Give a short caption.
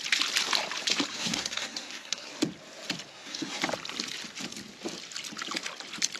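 Water splashing and sloshing beside a kayak, with many irregular small knocks and clicks as fishing gear and the net are handled.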